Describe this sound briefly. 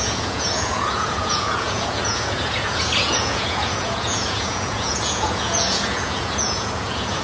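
Small birds chirping over a steady background hiss: repeated short high notes throughout.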